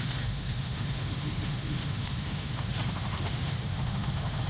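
Scattered light crunches and ticks of movement through dry leaf litter, the sharpest one near the end, over a steady low rumble and a faint, steady high-pitched whine.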